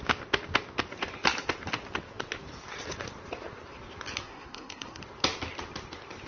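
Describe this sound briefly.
Irregular clicking and crinkling from toys being handled.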